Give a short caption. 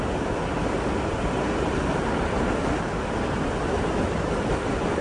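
Steady rush of wind and tyre-on-asphalt noise from a vehicle travelling at speed.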